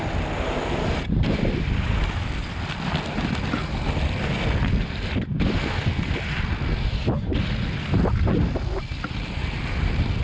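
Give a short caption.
Wind buffeting the microphone of a GoPro held on a pole while skating, over the steady rumble of inline skate wheels (Revolver 80mm 86a urethane wheels) rolling on rough asphalt.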